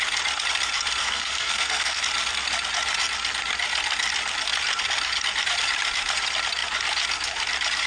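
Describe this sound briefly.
Model bucket elevator running steadily, a small electric gear motor driving its chain of plastic buckets through black granules: a dense, even rattle of clicking buckets and trickling grains over a faint steady motor whine.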